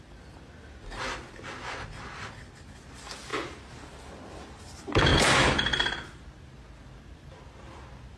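A wooden rolling pin knocking and rolling on a board a few times, then one much louder smack about five seconds in as it slams down into a pile of flour.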